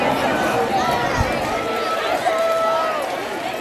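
Indistinct chatter of several people's voices, no clear words, over steady outdoor background noise.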